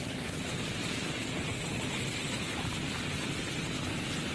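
Steady rush of wind buffeting the microphone and water spraying past an inflatable banana boat being towed at speed over the sea.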